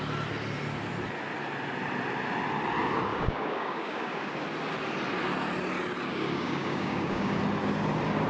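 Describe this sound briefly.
Continuous loud vehicle noise with a low engine hum.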